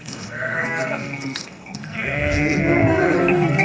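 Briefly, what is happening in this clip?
A flock of sheep bleating, many calls overlapping one another.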